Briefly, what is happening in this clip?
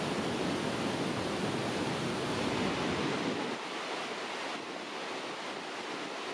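Steady rushing of the Rhine Falls, a large waterfall, as one even wash of noise. It gets a little quieter.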